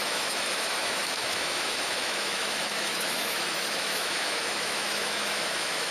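H0-scale model train rolling along the track, heard from the camera riding on it: a steady rushing hiss of wheels on rails with a faint steady hum underneath.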